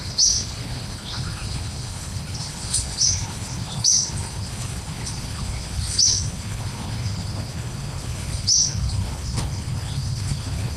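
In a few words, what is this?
bird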